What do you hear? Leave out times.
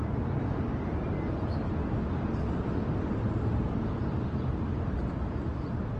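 City street ambience: a steady hum of distant traffic.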